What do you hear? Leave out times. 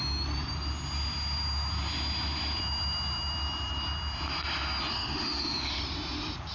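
Satfinder meter squealing with a thin, high tone whose pitch wavers and rises as the satellite dish is turned.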